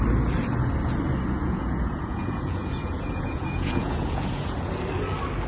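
Road noise from a car driving past on the street, slowly fading away.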